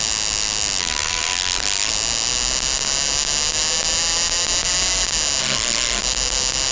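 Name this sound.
electrical hum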